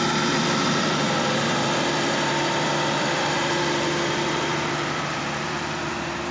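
A diesel engine idling steadily close by, even in pitch and speed. It cuts off abruptly near the end.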